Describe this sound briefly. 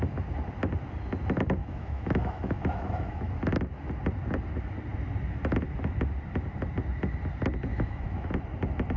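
Running noise of a moving train heard from inside the car: a steady rumble of wheels on the rails, broken by frequent clicks and knocks as the wheels pass rail joints and points, with a faint steady high whine.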